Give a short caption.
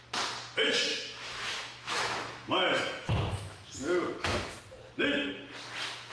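An irregular series of sharp slaps and thuds of hand strikes landing on tensed bodies in karate gi during Uechi-ryu Sanchin: the master's shime testing, hitting the students to check the strength of their stance.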